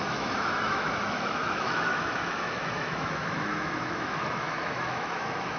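Steady engine and traffic noise with a low engine hum that rises a little near the middle.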